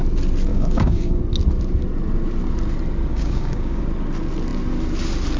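A car engine idling steadily, with a car door shutting with a thud about half a second in.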